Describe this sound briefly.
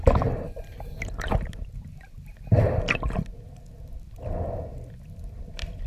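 Underwater sound from a camera mounted on a speargun during a freedive descent.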